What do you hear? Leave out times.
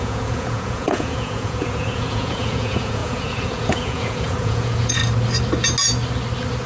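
Honeybees buzzing steadily around an open hive and nuc box.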